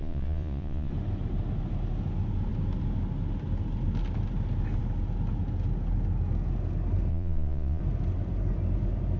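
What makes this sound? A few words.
car interior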